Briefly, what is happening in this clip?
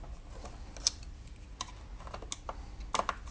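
Small screwdriver clicking and scraping on the screws and plastic housing of a Saeco espresso machine as the drip tray support's four screws are taken out, in scattered sharp ticks and taps.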